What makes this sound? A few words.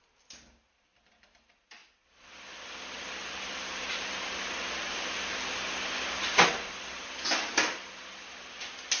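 bolts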